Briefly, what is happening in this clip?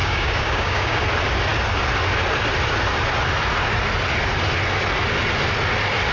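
Airbus A321neo's twin turbofan engines at takeoff power: a steady heavy rumble and jet roar as the airliner rolls down the runway and climbs away.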